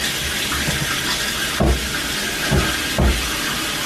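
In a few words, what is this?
water tap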